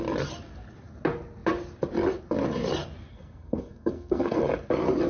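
Wooden spoon stirring thick, sticky melted marshmallow in a nonstick pot: scraping and rubbing along the pot, with several sharp knocks of the spoon against the pot.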